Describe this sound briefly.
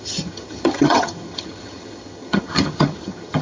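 Plastic parts of a Dibea F20 Max cordless stick vacuum clicking and knocking as they are snapped together.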